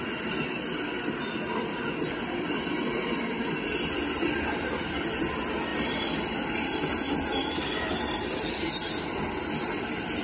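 LEGO train cars rolling slowly around a curve of plastic track, with a wheel rumble and a high, wavering squeal.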